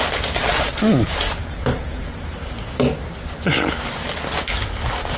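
Sharp clicks and knocks of a Rocktrail Swiss-army-style pocket knife being handled and set on a wooden tabletop: three distinct clicks over a few seconds, the middle one loudest. A short wordless vocal 'hm' about a second in.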